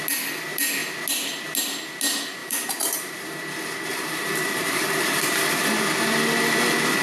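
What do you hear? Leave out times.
Hand hammer striking a square punch into red-hot steel bar on an anvil.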